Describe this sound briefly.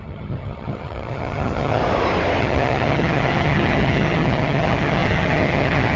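LNER Azuma (Class 800/801) high-speed train approaching and passing at speed.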